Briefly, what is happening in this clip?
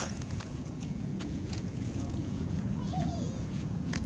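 Low rumbling handling and wind noise on a handheld phone's microphone while someone walks, with a few sharp clicks.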